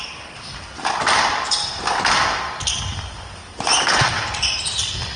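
Squash ball rally: the ball struck by rackets and hitting the court walls, a string of sharp hits about once a second.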